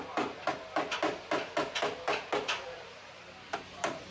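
Hammer blows on the lower side panel of a Suzuki Alto's body: a quick run of sharp strikes, about four a second, then a pause of about a second, then several more strikes.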